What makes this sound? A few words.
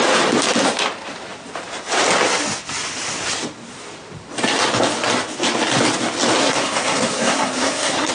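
cardboard box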